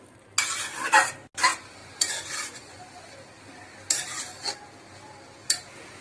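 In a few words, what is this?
spatula stirring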